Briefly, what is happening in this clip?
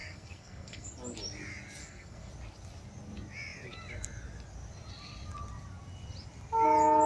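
Birds calling outdoors.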